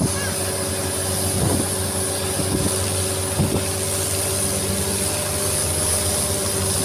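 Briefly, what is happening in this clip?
Longtail boat's engine running steadily under way, with a few short knocks scattered through.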